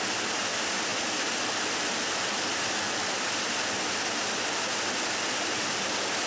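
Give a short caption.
Waterfall: a steady, unbroken rush of water pouring over rock, more hiss than rumble, with no change in level.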